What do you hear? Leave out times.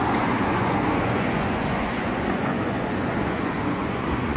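Loud, steady engine noise with no break.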